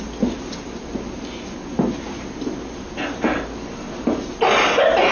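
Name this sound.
cough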